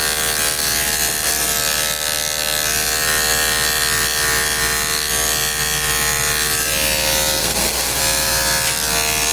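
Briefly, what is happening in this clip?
Electric dog grooming clippers running steadily as they clip a curly, matted coat.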